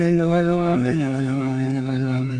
Leh - Ladak - Inde
Leh - Ladak - Inde
Procession sur les hauteurs de la ville
Je suis pendant quelques minutes un moine retardataire pressant le pas pour rejoindre la procession
Fostex FR2 + AudioTechnica AT825
Leh District, Ladakh, India